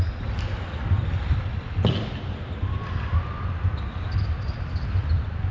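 Ice hockey rink sound: a steady low rumble with scattered light clicks of sticks and puck, and one sharp puck crack about two seconds in that rings briefly in the arena.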